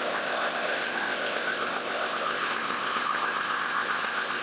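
Model freight train running past on the layout: a steady whirring rattle of wheels and motor on the track that grows louder about halfway through as the cars go by.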